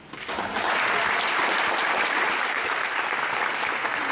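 Audience applauding, a dense steady clapping that starts about half a second in, after a short quiet.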